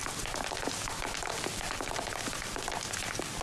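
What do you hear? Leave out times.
Many overlapping footsteps of a group of people walking on a hard, polished floor: a dense, irregular patter of clicks and taps.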